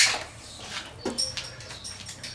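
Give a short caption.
Charcoal briquettes being pushed around by a gloved hand on the charcoal grate of a Weber kettle grill, with scattered scrapes and clinks.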